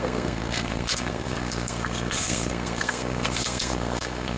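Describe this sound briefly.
A sheet of A4 paper being folded and creased by hand: faint rustling with scattered crisp crinkles.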